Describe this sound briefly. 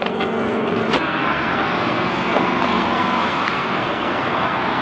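Boeing 727 Super 27's jet engines running at taxi power.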